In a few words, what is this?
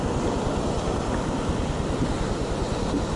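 wind noise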